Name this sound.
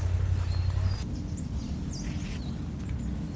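bird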